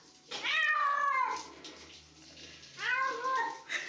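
Domestic cat yowling loudly in long, drawn-out meows, each dropping in pitch as it ends. There are two full calls, the first about half a second in and the second about three seconds in, and a third starts right at the end.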